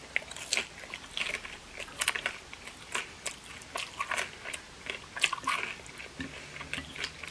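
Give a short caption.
Close-up eating sounds.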